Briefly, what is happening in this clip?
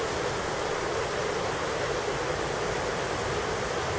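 Steady, even rush of thunderstorm rain, with no thunderclap and no change in level.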